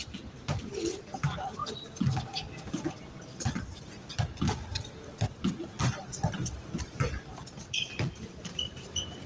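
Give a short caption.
Basketball being dribbled and bounced on an outdoor hard court, with players' footsteps.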